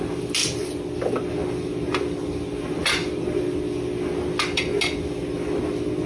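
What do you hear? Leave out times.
A metal spoon clinking and tapping against a plastic blender jar and a ceramic plate, in about ten sharp, scattered clinks, over a steady low hum.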